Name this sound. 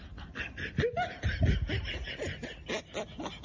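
laughter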